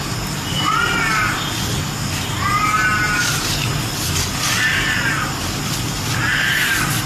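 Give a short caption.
A cat meowing over and over.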